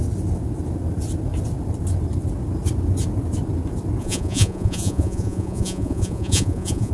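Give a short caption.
Metal putty knife scraping and tapping as wall putty is spread on a wall and worked off a metal plate, in many short strokes over a steady low rumble.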